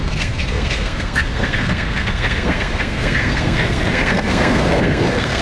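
Wind rumbling on the microphone, with Cape fur seals in the colony calling in many short bleats.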